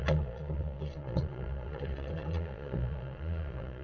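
Fishing boat's Volvo Penta inboard engine running with a steady low hum, under wind and water noise. A few sharp knocks and clicks cut in, the loudest less than half a second in.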